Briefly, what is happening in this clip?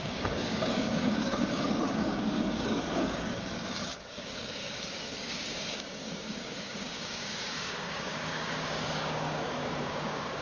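PCC streetcar rolling along the track and passing close by, growing louder as it comes up and loudest as it goes past.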